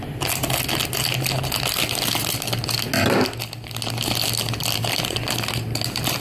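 Thin clear plastic packaging bag crinkling in irregular crackles as it is handled and a small figure is taken out of it, with one louder, duller rustle about halfway through.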